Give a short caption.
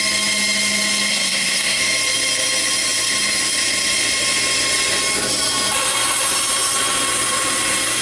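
Band saw running, its blade cutting a curved outline through a thick block of wood: a steady whine of many high tones over the noise of the cut.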